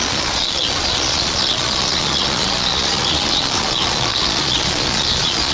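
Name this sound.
bird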